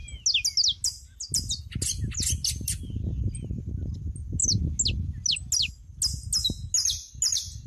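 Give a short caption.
Saffron finches chirping.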